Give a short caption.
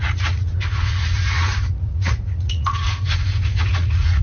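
A large stone being bedded by hand on top of a stone wall: faint scraping and grinding of rock against rock, with a few light knocks as it is wiggled into place.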